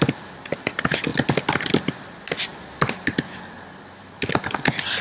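Typing on a computer keyboard: a quick run of key clicks, a pause of about a second near three and a half seconds in, then another short burst of keystrokes.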